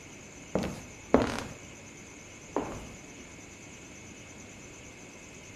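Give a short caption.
Four loud knocks or thuds, irregularly spaced, each with a short ringing tail.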